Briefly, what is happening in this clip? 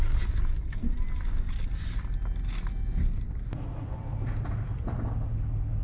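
Tow truck running, its low engine and road rumble heard inside the cab, with scattered light knocks.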